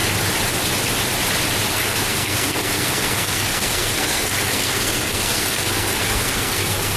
Chicago Riverwalk, Chicago, IL, USA - Vietnam Memorial Fountain